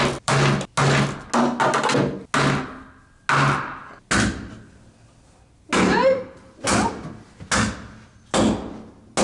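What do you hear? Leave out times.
Repeated hammer blows on the base of a color-changing LED light bulb, smashing it open.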